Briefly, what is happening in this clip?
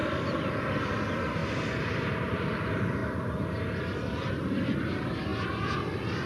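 Electric ducted-fan model jet at high power: a loud rushing roar with a thin high fan whine.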